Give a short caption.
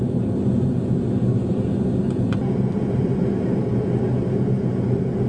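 Steady cabin noise of a jet airliner in flight, the engines and rushing air heard from inside the cabin.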